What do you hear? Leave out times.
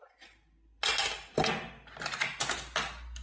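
A small screwdriver working the screw of a plastic toy's battery cover: a run of light, quick clicks and scrapes.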